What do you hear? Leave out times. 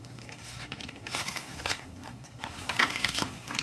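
Wrinkled paper pages of a handmade junk journal being turned and smoothed by hand: soft, intermittent paper rustling and crinkling in several short flurries.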